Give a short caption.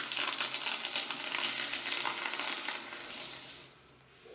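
Zurn commercial flushometer toilet flushing.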